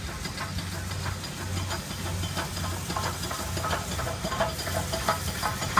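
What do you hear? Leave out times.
Two steam locomotives, an LMS Stanier 8F 2-8-0 and an LNER Thompson B1 4-6-0, approaching together with a train, steam hissing and the sound growing steadily louder.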